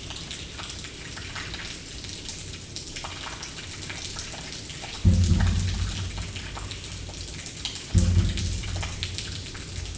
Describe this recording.
Into the Valenciennes sewers, sounds of the water raining from everywhere. To be here is the best Christmas day ever !